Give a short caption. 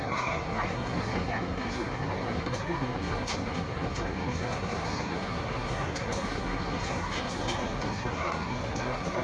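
Steady interior drone of an Orion VII hybrid-electric city bus, a low even hum of the drivetrain and cabin with no rise or fall in level.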